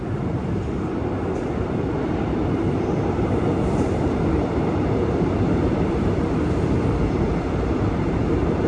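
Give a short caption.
Seoul Subway Line 2 electric train running into an underground station behind platform screen doors: a steady rumble of the cars rolling along the track.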